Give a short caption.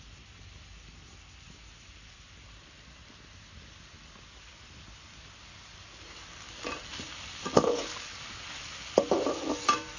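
Chicken drumsticks sizzling in hot oil in a pan.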